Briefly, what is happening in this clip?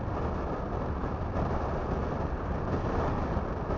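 RC flying wing's motor and propeller whining steadily, heard from a camera on the airframe.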